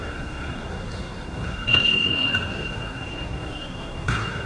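Referee's whistle blown once for about a second, then briefly again a little higher, signalling the serve. About half a second later comes a single sharp smack of the ball being served.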